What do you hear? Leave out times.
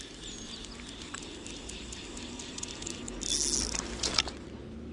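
Wind rumbling on the microphone with a few birds chirping while a hooked trout is played on a fly rod.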